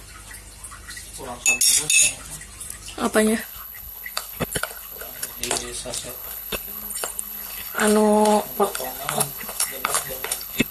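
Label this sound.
spoon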